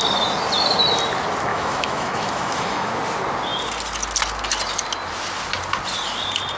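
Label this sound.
kindling sticks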